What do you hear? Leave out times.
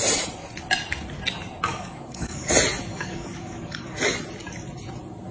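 Eating with chopsticks.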